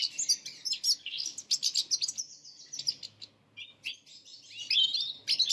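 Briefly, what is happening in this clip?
European goldfinches singing.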